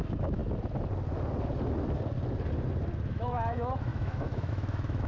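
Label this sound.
motorcycle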